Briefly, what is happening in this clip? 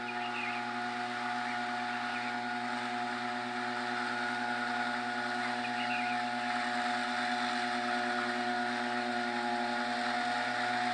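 Small engine of a motorised tea-plucking harvester running steadily at one speed, growing gradually louder.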